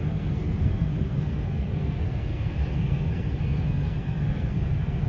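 Steady low rumble of the electric Tilt Train's carriage at speed, heard from inside the passenger cabin.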